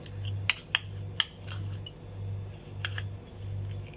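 A wooden spatula pressing and scraping spiced solids against a fine metal mesh strainer over a steel bowl, giving scattered light clicks, as the last of the mutton stock is squeezed out. Underneath runs a steady low hum that swells and fades about every three-quarters of a second.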